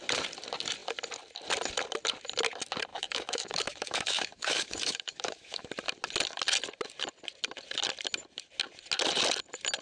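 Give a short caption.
Dense, irregular rattling, knocking and scraping from a camera strapped to a running dog, jolted with each stride and brushing through vegetation.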